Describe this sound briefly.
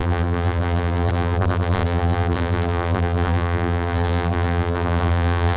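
Steady low hum under a constant background rush, with faint short high chirps here and there.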